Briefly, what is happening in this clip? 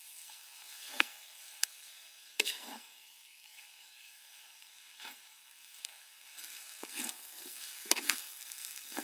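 Yellow noodles sizzling in a large metal wok while two metal utensils toss and stir them, clanking and scraping against the pan at irregular moments.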